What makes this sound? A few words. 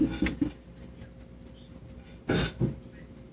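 man's voice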